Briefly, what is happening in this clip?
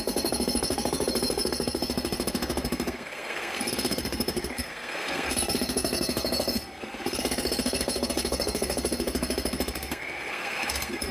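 Makita HM1812 70 lb electric breaker hammer pounding a concrete slab in rapid blows.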